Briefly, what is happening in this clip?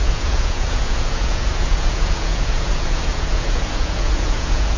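Steady background hiss with a low hum and a constant faint high-pitched whine: the recording's noise floor, with no voice.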